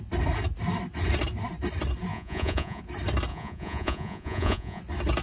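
Crosscut back saw sawing across the grain of a board clamped in a bench vise: a steady rhythm of rasping push-and-pull strokes, roughly two to three a second, cutting the shoulder kerf of a dado.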